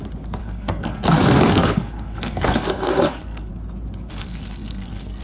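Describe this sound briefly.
Cardboard shipping box being opened by hand.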